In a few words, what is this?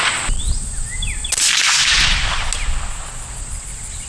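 rifle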